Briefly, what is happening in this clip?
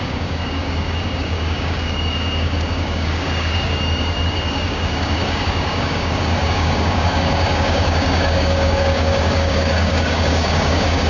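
Train passing, its cars rattling over the rails with high-pitched wheel squeal and bursts of brake hiss, over a steady low drone.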